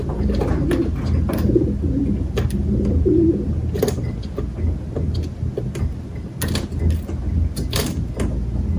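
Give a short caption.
Feral pigeons feeding on a window ledge, heard faintly through the glass.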